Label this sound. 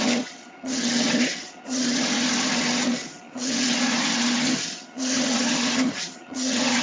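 plasma cutter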